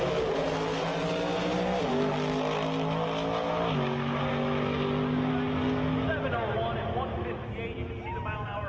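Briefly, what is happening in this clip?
Two Outlaw 10.5 drag race cars making a pass at full throttle, their engine pitch climbing and dropping in a run of steps as they shift gears down the strip. Later a steady lower engine note takes over as the next car sits in the lanes.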